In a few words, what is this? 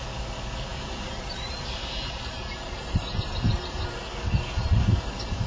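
ambience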